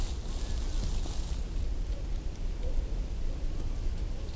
quarry, Marušići, Croatia - void voices - oak grove
oak grove, branches with dry leaves, wind, rooster
28 December 2012, 15:04